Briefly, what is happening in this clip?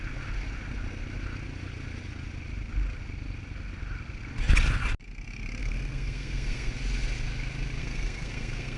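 Quad bike engine running under way over a rough, muddy trail.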